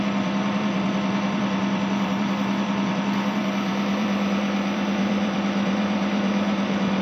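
Electric suction pump running steadily, a low hum with a hiss over it, while a suction catheter clears a baby's nose and mouth.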